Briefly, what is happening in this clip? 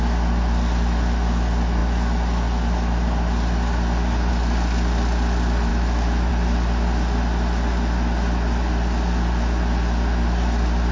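A steady low hum over an even background hiss.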